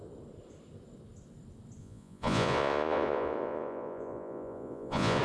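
Two gunshots from an AR-style rifle, the first about two seconds in and the second near the end. Each sharp crack is followed by a long echo that dies away over about two seconds.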